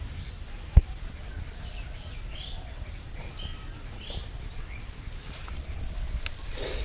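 Insects droning as one steady, high, unbroken tone, with a few short bird chirps in the middle. There is a single knock about half a second in and a brief rustle near the end.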